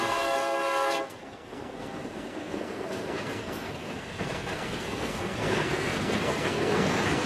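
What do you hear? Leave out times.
Canadian National freight train passing close by, led by an EMD SD60 diesel locomotive.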